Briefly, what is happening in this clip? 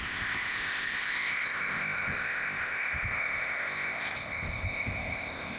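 Embraer Phenom 300's twin turbofan engines at takeoff power as the jet lifts off and climbs away.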